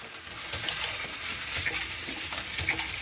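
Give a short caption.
Mark 7 automated reloading press cycling steadily while processing nickel-plated brass cases. Ejected cases clink and clatter through a hose chute into a plastic bucket.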